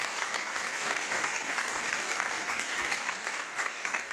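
Audience applauding: many hands clapping together, steadily.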